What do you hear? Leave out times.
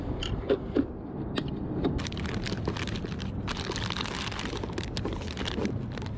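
Keys jangling and fishing gear rattling in hand while walking.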